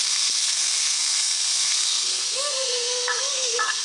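Fish steaks frying in hot oil in a pan, a steady sizzle.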